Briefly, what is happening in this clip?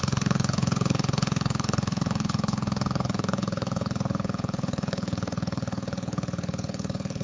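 The engine of a 1953 Country Squire garden tractor running steadily as the tractor is driven.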